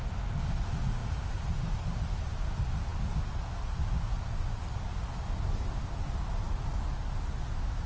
Moorlinse, Berlin Buch - near the pond, ambience
08:19 Moorlinse, Berlin Buch